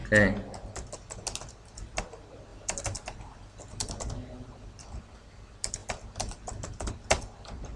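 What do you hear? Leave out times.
Typing on a computer keyboard: irregular, quick key clicks in short runs throughout.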